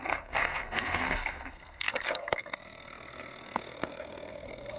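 Water sloshing and gurgling around a camera on a crab trap as it is lowered into the sea. About two seconds in there is a louder splash as the camera goes under. After that the sound turns muffled and dull, with a few faint knocks.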